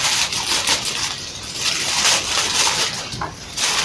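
Plastic mailer bag being cut with scissors and pulled open, crinkling and rustling in short bursts, with a louder rustle about two seconds in.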